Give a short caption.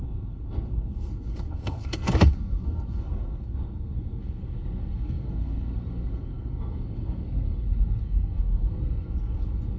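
Van engine and road rumble inside the cab as it drives off a ferry car deck and up the roadway, building as it gathers speed. A few sharp thumps come from the tyres crossing joints in the ramp and road.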